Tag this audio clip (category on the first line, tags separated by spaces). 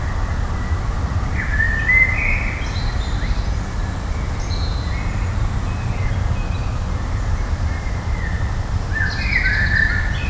Soundscapes > Nature
data-to-sound Dendrophone phenological-recording field-recording artistic-intervention weather-data natural-soundscape sound-installation raspberry-pi modified-soundscape alice-holt-forest nature soundscape